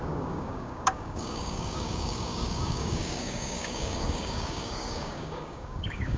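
A single sharp click about a second in as the engine switch on a Shibaura tiller is turned on, over faint low rumble, with a faint high hiss setting in just after the click.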